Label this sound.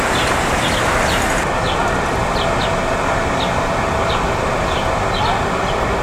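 birds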